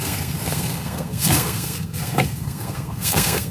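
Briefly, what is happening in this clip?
Fish-trap netting hauled over a boat's side.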